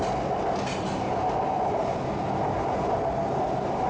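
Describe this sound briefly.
Shanghai Metro Line 9 train running at speed, heard from inside the carriage: a steady, loud rumble of wheels on rail with a faint steady tone above it.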